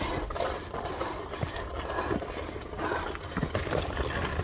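Footsteps of a hiker walking on a dirt trail, uneven scuffs and crunches, with a few sharper steps near the end.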